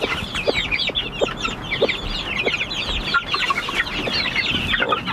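Newly hatched chicks peeping under a broody hen: many short, high, falling peeps overlapping in a steady chorus.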